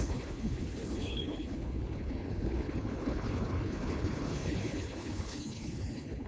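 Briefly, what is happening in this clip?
Freight train of tank cars rolling past: a steady rumble of steel wheels on rail.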